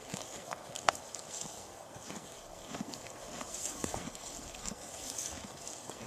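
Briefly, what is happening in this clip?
A horse grazing close by, tearing and chewing grass and leaves in a steady run of crisp crunches, over a high hiss.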